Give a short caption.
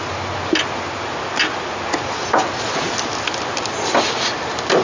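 Irregular metal clicks and clinks of a hand tool working a heater-hose clamp at the heater box.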